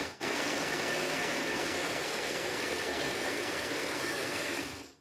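ELECHOMES 500-watt immersion blender's motor spinning the chopper bowl's S-blade, pureeing strawberries. It runs steadily, cuts out for a moment just after the start, stops about five seconds in and starts again half a second later.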